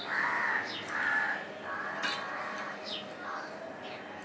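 A crow cawing about four times in quick succession, harsh calls, the first two the loudest, with short downward-sweeping chirps of smaller birds over it.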